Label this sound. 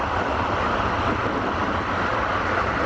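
train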